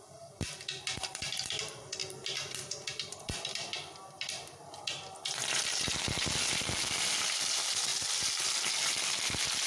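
Mustard seeds popping and crackling in hot oil. About five and a half seconds in, fresh curry leaves hit the oil and a sudden loud, steady sizzle takes over.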